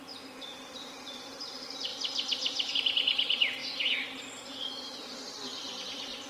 grand mosquitos chorus on the second plane...
Utenos apskritis, Lietuva, June 2022